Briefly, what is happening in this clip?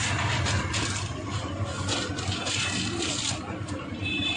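Metal spatula clinking and scraping on a flat steel griddle, irregular strikes over a steady low hum.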